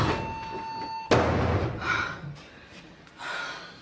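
An interior door slammed shut hard, a single heavy bang about a second in.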